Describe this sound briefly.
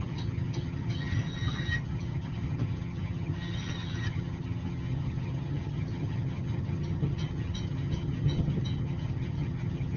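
Ruston Proctor portable steam engine running steadily, driving a cast-iron bandsaw through a long flat belt.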